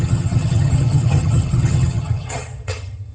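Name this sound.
motorcycle engine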